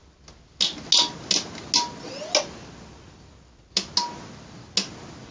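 A switch on the home fire alarm system being flicked to reset the silence function: about eight sharp clicks in an irregular run, three of them followed by a short steady tone, with a quiet pause about two and a half seconds in.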